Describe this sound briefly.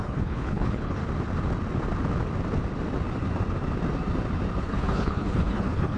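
Triumph Tiger 1050's three-cylinder engine running steadily under way, mixed with loud wind rush over the microphone.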